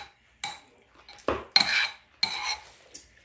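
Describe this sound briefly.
Eating utensils clinking and scraping against bowls and dishes in several short clattering bouts, with lighter ticks between.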